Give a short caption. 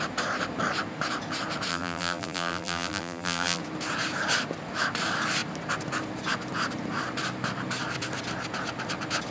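Pencil lead scratching across textured drawing paper in a quick run of short strokes with brief pauses between them.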